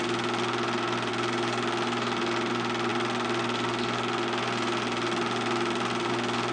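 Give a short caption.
Steady mechanical hum and whir of a running film projector, even in level and pitch throughout.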